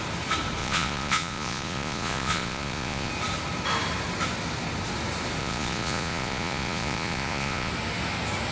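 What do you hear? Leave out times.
Steady din of a pig farrowing barn: a loud, even rumble and hiss with a faint high whine, broken by about a dozen sharp knocks or clanks, some in quick pairs.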